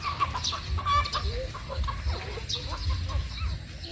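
Short, high-pitched animal squeaks and calls, some rising and some falling in pitch, coming quickly one after another, with a harsher call about half a second in.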